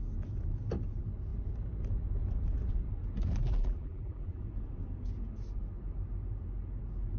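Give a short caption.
Road and drivetrain noise heard inside a Kia Seltos cabin while it drives and gathers speed: a steady low rumble, broken by a few short whooshing bursts.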